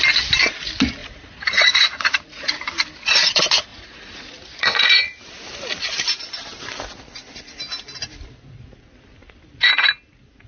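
White porcelain cup and saucer clinking as they are set out on a rock: a handful of short clinks with a brief ring, then one last sharp clink near the end.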